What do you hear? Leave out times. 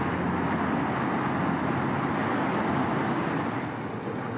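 Road traffic on a city street.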